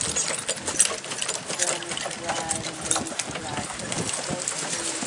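People talking nearby, unclear, with the hoofbeats of a horse pulling a two-wheeled driving cart along the rail and many irregular sharp clicks.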